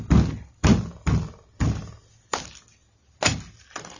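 A socked foot stamping down again and again on a wooden pallet and the small boxed items lying on it: a series of about eight dull thumps, unevenly spaced.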